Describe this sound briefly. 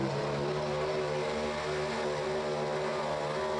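Pro Stock 4x4 pulling truck's engine running at full throttle through a pull.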